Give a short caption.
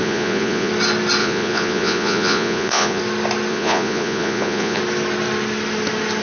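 Band saw cutting through a wooden board.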